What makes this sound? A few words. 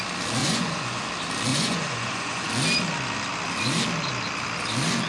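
tractor engine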